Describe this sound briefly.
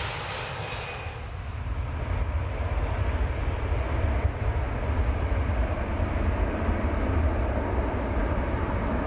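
Jet airliner taking off.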